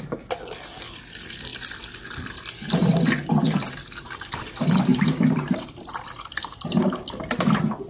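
Cold water running from a water cooler's dispenser tap into a plastic cup, a steady pour. A louder low hum comes and goes in short spells three times during the pour.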